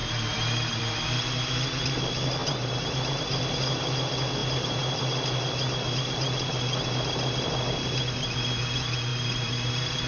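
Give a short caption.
3DR X8+ octocopter's electric motors and propellers running steadily in flight, heard close up from its onboard camera: a strong low hum with a steady high whine above it.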